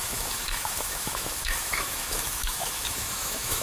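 Knife and fork clinking on a plate while cutting a grilled pork chop: a few sharp clicks about a second apart, over the steady sizzle of pork chops on a tabletop grill.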